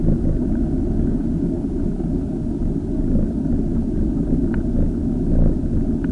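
Steady low rumble of wind buffeting a bicycle-mounted camera's microphone, mixed with road noise from riding, with a few faint ticks.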